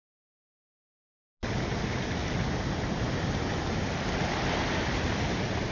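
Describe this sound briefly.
Swollen, muddy river rushing over a waterfall and rapids: a steady, loud rush of whitewater.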